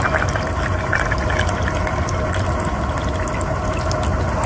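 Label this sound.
water pouring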